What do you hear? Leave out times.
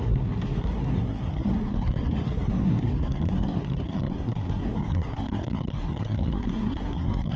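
A car heard from inside its cabin while driving on a wet road: a steady engine hum and tyre noise on wet asphalt, with wind against the body.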